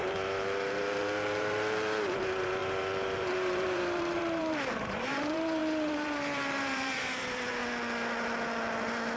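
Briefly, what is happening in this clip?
Yamaha YZF-R1 inline-four engine running on track, heard from on the bike: revs rise and fall through the corners, with a few brief sharp dips in pitch.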